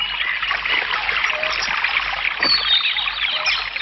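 A stream running steadily, an even babbling and trickling of water.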